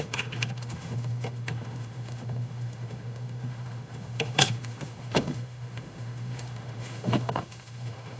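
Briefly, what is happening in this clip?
Scattered clicks, taps and small rattles of plastic parts and screws being handled and screwed back into a Gemmy singing fish's plastic housing by hand, over a steady low hum.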